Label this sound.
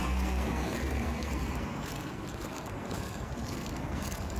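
wind noise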